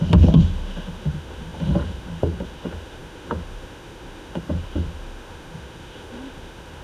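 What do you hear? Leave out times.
Water slapping and lapping against a plastic fishing kayak's hull, with scattered low thumps and knocks.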